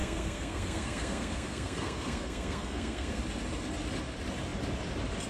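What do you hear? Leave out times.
Container freight train passing close by on the rails.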